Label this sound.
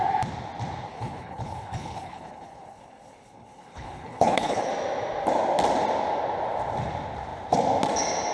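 racketball ball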